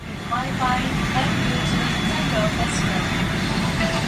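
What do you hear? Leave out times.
Steady airliner cabin noise inside a Boeing 777-200.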